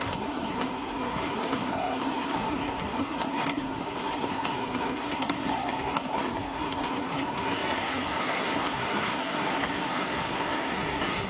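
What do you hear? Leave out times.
Continuous peanut frying line running: steady machine noise from its drive motors and stainless-steel mesh conveyor belt, with a faint steady whine.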